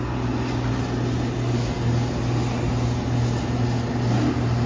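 A steady, low machine hum.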